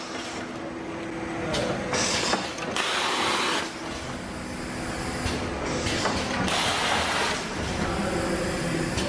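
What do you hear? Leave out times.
Rotary pouch filling and sealing machine running.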